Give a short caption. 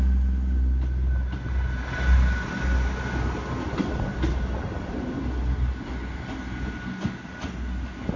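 Class 158 diesel multiple unit running past.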